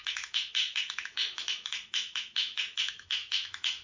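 A miniature hand drum, the smallest drum in the world, played with the fingertips in a fast run of sharp, light taps, several a second, with some strokes louder than others.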